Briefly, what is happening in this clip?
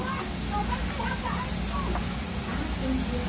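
Seasoned steak meat frying in a pan: a steady sizzle over a low hum.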